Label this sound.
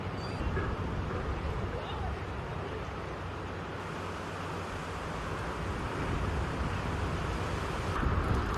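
road traffic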